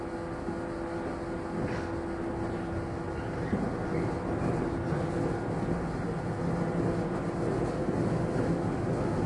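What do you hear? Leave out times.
Interior running sound of a JR 115-series electric multiple unit's motor car under way: a steady hum and whine from the traction motors and gears over the rumble of wheels on rail.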